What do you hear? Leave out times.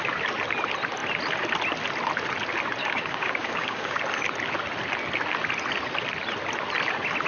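Mountain stream flowing steadily.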